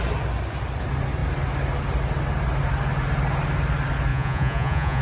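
Steady low rumble of vehicle engines running, under a constant wash of outdoor noise.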